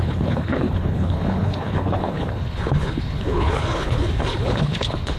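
A Jeep Gladiator's engine running low and steady as it tows a log over river gravel. About three and a half seconds in this gives way to a run of crunches and clicks: footsteps on river stones and handling of the rooftop tent cover.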